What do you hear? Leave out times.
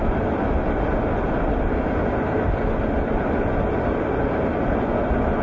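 Steady, even mechanical rumble of a rail-mounted bucket-wheel stacker-reclaimer and its conveyor running.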